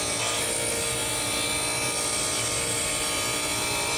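8-inch DeWalt DW758 bench grinder running, its wheel grinding a square common-steel lathe tool bit held on the tool rest. A steady, high-pitched grinding hiss sits over the motor's even hum.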